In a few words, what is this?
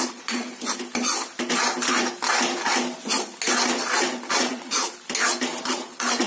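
spoon on pan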